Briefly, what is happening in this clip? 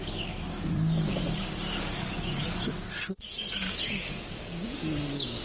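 Small songbirds chirping and singing over steady outdoor background noise.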